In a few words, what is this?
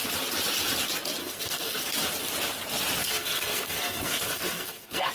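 rustling bag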